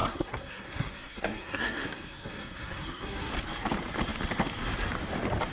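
Mountain bike riding fast down a rocky dirt trail: tyres rolling and crunching over rock and loose dirt, with frequent small knocks and rattles from the bike over a steady low rumble.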